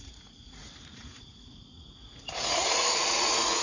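Cordless electric chainsaw starting up after about two and a half seconds and then running steadily as it cuts back dead brush.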